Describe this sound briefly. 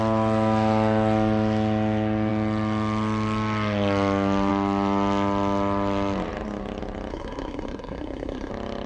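Radio-controlled model airplane's engine and propeller on a pass overhead.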